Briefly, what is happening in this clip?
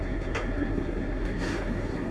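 A metal spatula knocking and scraping in a pan of frying curry.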